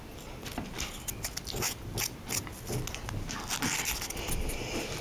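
Emery board rasping against a fingernail in short, irregular strokes, filing off the overhang of an applied nail polish strip. A denser run of strokes comes about three and a half seconds in.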